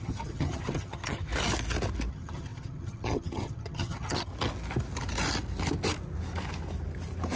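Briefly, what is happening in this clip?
Cardboard box being pried and torn open by hand: irregular scraping and sharp crackling of stiff paperboard flaps, with many short snaps along the way. The box is stubborn and hard to open.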